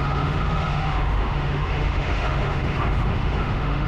Lillingstone Dayrell with Luffield Abbey, UK - British motorcycle grand prix 2016 ... moto grand prix ...
moto grand prix qualifying two ... Vale ... Silverstone ... open lavaliers clipped to clothes pegs fastened to sandwich box ... umbrella keeping the rain off ... very wet ... associated noise ... rain on umbrella ... helicopters in the air ...
Towcester, UK